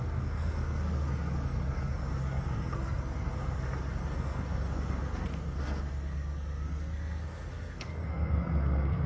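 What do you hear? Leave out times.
AM General M998 Humvee's diesel V8 running as the truck drives, a steady low drone with road noise.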